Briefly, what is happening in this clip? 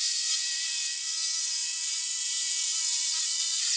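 Corded electric jigsaw cutting through a wooden worktop.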